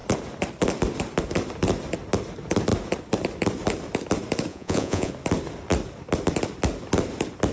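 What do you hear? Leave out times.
A 260-shot firework cake firing in rapid succession.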